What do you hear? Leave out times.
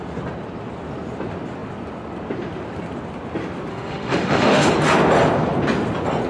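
Freight cars rolling past on the yard track, their wheels clicking over the rail joints, with two louder stretches of wheel noise.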